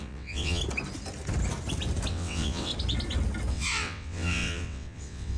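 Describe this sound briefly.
European goldfinches chirping at a nest with nestlings: scattered short, high, quiet chirps, a few of them sweeping down in pitch, over a faint low rumble.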